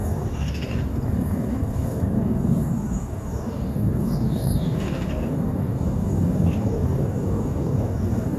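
Small birds chirping and calling in short, high notes over a louder, steady low rushing noise.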